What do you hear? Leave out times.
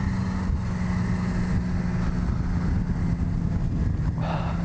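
Snowmobile engine running under load as it tows a sled through deep snow, heard from the sled behind it.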